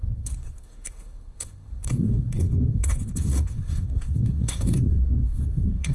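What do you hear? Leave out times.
Small hand spade digging into dry, stony soil.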